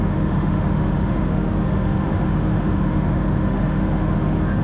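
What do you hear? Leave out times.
Farm diesel refuelling.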